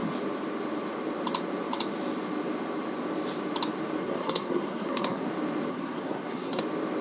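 Computer keyboard keys clicking now and then, about six times and mostly in quick pairs, over a steady low hum.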